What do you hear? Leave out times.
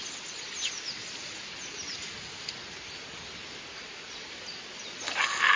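River water running steadily over stones in a shallow riffle.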